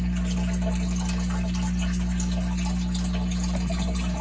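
Aquarium filter running: a steady low hum with water trickling back into the tank.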